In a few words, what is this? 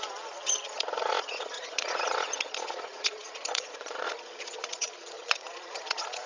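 animal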